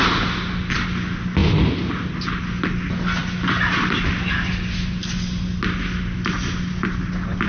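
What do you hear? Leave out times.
Tennis balls being served and bounced on an indoor hard court.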